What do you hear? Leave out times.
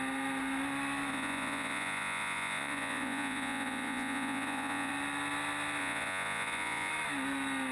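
Sport motorcycle engine at speed on a racetrack, heard from a camera on the bike.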